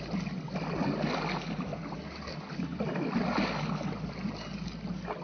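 Kayak paddling: a double-bladed paddle dipping and pulling through the water, with splashing and dripping from the blades.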